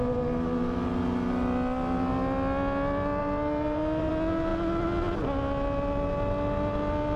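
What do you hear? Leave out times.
Kawasaki ZX-4RR's 399 cc inline-four engine running under way. Its note slowly rises and falls with the throttle and steps abruptly in pitch several times at gear changes.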